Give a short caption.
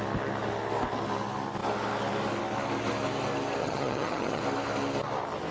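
The engine and propeller of a large radio-controlled model biplane running steadily at a constant pitch.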